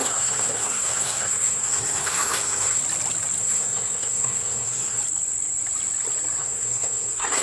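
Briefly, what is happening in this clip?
Water sloshing and splashing as a soldier in a ghillie suit wades and crawls through a muddy creek, in several bursts.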